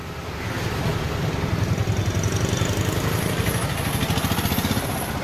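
A motor vehicle's engine running steadily at idle, growing louder about half a second in.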